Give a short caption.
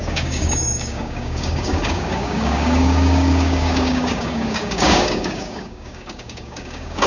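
Autocar WX garbage truck revving up and back down to drive the Amrep automated side loader's hydraulic arm as it lifts a cart.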